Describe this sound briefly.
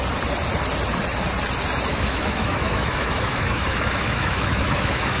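Floodwater rushing and churning across a street, a loud, steady rush of water.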